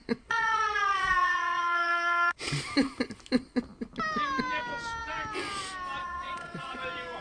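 A small boy wailing in two long, drawn-out cries, the second slowly falling in pitch, with short bursts of laughter before and between them.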